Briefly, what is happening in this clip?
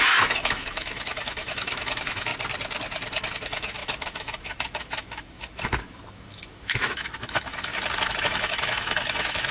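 Small screws being driven into a spur gear cover on a model car's transmission, with scattered clicks of small parts and tools being handled.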